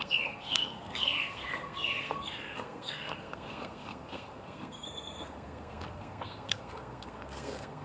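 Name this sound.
bird, chewing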